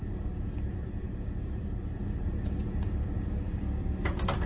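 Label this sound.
ship machinery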